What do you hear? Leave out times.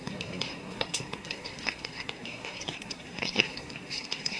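A cat chewing and crunching a baby lizard.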